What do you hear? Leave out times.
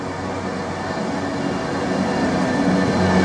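A train approaching along the line, its rumble growing steadily louder, with a steady low hum.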